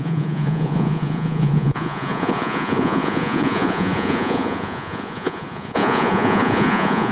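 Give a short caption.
Road traffic passing, vehicles swelling and fading one after another, with a car horn toot. Scattered clicks and knocks from a plastic jug being handled.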